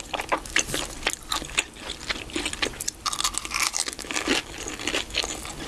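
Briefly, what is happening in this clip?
Close-miked eating.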